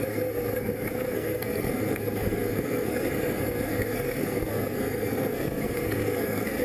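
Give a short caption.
Motorboat running steadily at speed: a constant low engine drone mixed with the rush of water and wind.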